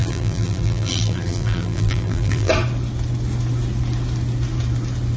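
Spatula working an omelette in a nonstick frying pan, with light scraping taps and one sharp knock of the spatula against the pan about two seconds in, over a steady low hum.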